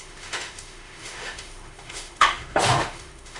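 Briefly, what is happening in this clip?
Kitchen utensils being handled on a worktop: scattered light clicks and taps.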